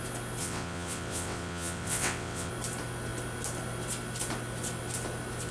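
A long cord used as a skipping rope slapping the concrete floor at each turn, mixed with sneakers landing, in a steady series of sharp slaps about three or four a second.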